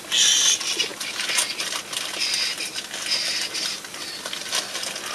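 Clear plastic parts bag holding small tactile switches, rustling and crinkling as it is handled, with small clicks and rattles from the parts. It comes in short irregular bursts, the loudest about half a second in.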